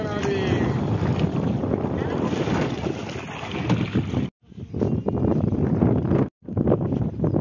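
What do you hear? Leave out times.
Wind buffeting a phone microphone in an open boat on the water, a steady rumbling rush.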